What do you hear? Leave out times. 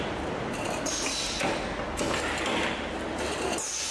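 Factory workshop noise: machinery running, with repeated short bursts of high hissing and scattered metallic clicks and knocks.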